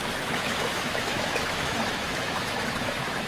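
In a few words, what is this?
stream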